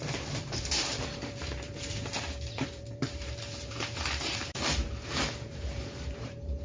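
Plastic wrapping crinkling and tearing as a taped package is cut open with a blade, with several sharper rips along the way.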